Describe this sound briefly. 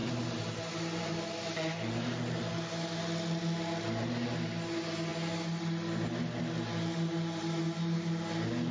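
Loud, steady mechanical drone of a running engine-driven show machine.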